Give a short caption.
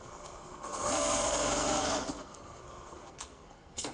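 Richpeace automatic template sewing machine running, its head stitching disposable slipper parts on the template table. Short humming spells and scattered sharp clicks come from the machine.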